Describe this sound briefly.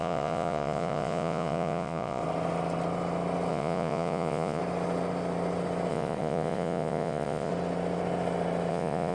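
JCB Fastrac 185 tractor's six-cylinder diesel engine running steadily under load while pulling a five-furrow reversible plough through the soil, growing gradually louder.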